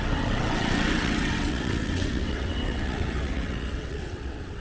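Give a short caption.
Busy street traffic: a steady rumble of engines and tyres.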